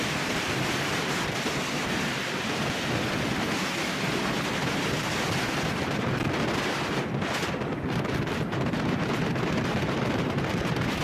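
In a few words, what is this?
wind noise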